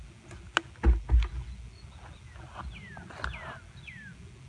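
A bird giving four short whistles that slide downward in pitch, a little over halfway through. Before that come a few light clicks and dull thumps about a second in, as hands handle a pulled clump of nutsedge roots and soil.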